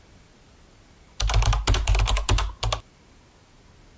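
About a dozen sharp clicks in quick succession, starting about one and a half seconds in and lasting about a second and a half.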